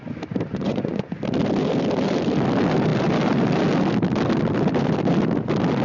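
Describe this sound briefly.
Wind rushing and buffeting the microphone along with road noise from a car driving at speed.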